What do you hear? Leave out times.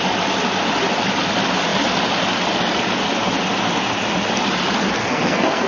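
Shallow rocky river running over stones and through a small riffle of white water: a steady, even rush of water.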